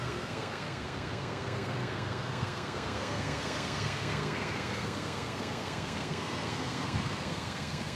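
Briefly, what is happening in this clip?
City street traffic: a steady wash of engines and tyres.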